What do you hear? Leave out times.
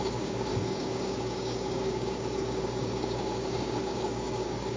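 AquaC Remora hang-on-back protein skimmer running: a steady pump hum with water bubbling and trickling through the skimmer's bubble box.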